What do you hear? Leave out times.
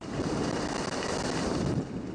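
Wind rushing over the microphone of a skier's camera during a fast run down a groomed slope, mixed with the hiss of skis on packed snow.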